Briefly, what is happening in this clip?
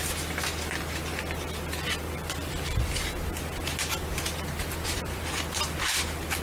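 Cardstock and paper rustling and sliding as a handmade paper recipe folio is handled and closed, in scattered light strokes.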